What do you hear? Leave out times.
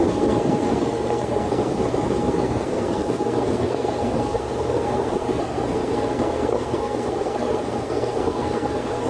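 Miller E2 series electric furnace running in heating mode: its blower moves air with a steady rush, under a constant hum.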